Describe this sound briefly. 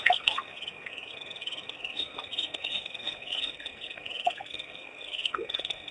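Night chorus of insects at a waterhole, a steady high trill with a fast pulsing rhythm.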